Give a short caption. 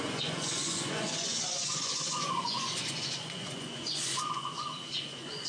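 Birds calling.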